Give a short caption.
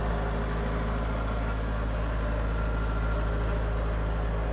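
Bobcat 751 skid steer's four-cylinder diesel engine running steadily.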